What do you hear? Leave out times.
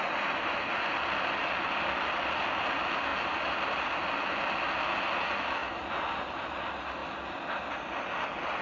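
Handheld butane torch burning with a steady hiss as its flame heats the quartz banger of a dab rig.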